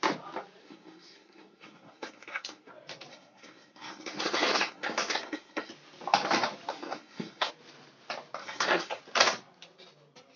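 A cardboard toy box and its clear plastic blister tray being handled and pulled apart: irregular crinkling, rustling and scraping in several bursts.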